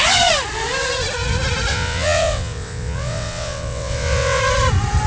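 FPV racing quadcopter flying, its motors and propellers whining in a pitch that swoops up and down as the throttle changes.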